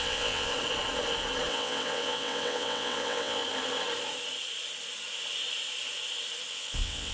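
Steady hiss of a spray nozzle blowing at the cutter of a milling machine as it bores into an aluminium plate.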